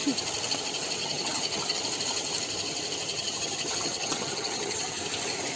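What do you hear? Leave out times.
Water running into a holding tank.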